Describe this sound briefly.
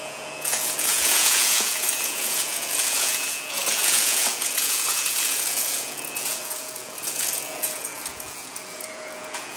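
Shark Navigator upright vacuum running with a steady motor whine while its brushroll crunches and rattles through scattered debris on hard floor and carpet.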